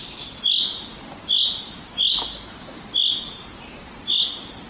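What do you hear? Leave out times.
Male common chaffinch calling.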